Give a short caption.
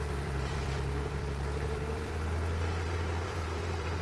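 Heavy diesel engine of earthmoving machinery running at a steady speed.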